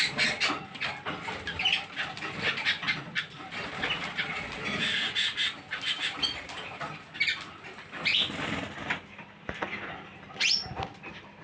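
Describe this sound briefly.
A flock of canaries, Gloster and other types, in an aviary flight cage: short chirps and twitters, with wing-flapping and small knocks on perches and wire.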